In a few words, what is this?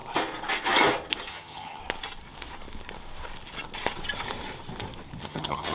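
wood fire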